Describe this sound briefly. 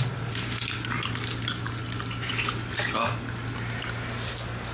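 Scattered light clicks, taps and chewing sounds of people eating and handling food, over a steady low hum.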